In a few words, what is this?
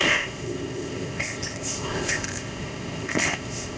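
mixing bowl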